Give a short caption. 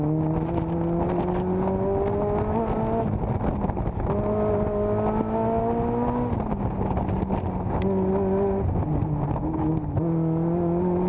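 Mazda Miata's four-cylinder engine heard from the open cockpit on an autocross run, revving: its pitch climbs under throttle and drops back when the driver lifts or brakes, over and over.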